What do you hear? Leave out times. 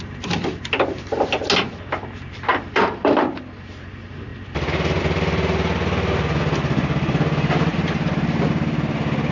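A run of sharp clicks and knocks over a low vehicle hum.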